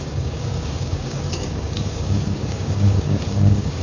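Shredded cabbage and onions sizzling as they fry in a stainless steel kadai, stirred and scraped around the pan with a spatula. A few light clicks of the spatula on the metal, and the scraping is heavier in the second half.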